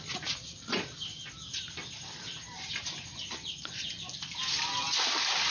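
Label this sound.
cast net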